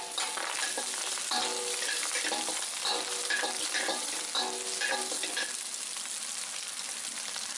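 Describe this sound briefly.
Garlic, shallots, chilies and scrambled egg sizzling in oil in a wok, a steady frying hiss.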